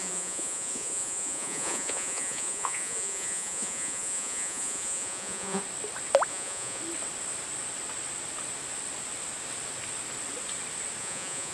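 Steady high-pitched chorus of tropical forest insects, with a few faint clicks and a sharper click about six seconds in.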